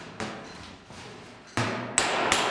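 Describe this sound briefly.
Panel-beating hammer striking a steel car bonnet over a dolly held underneath.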